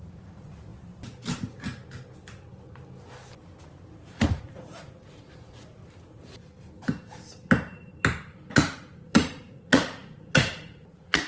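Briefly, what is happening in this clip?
Butcher's knife chopping down through a lamb carcass to split it, a series of sharp whacks: a few scattered blows.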